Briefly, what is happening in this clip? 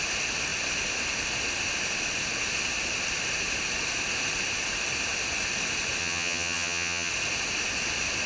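Small waterfall cascading over boulders into a rocky pool: a steady, even rush of falling and splashing water, with a hiss-like edge.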